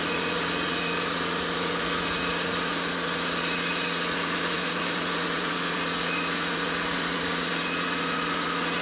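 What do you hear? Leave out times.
TimberKing 2520 portable band sawmill running steadily, its engine holding one pitch while the band blade cuts through a log.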